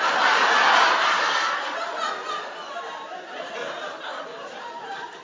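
Audience laughing, loudest at first and then gradually dying away.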